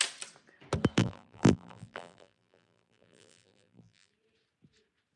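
Handling noise from a phone being picked up and moved: a quick series of knocks and scrapes, the loudest about one and a half seconds in, then a few faint clicks.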